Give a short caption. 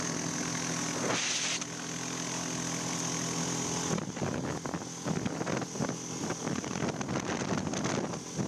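Snowmobile engine running steadily at speed over lake ice, with a constant hiss.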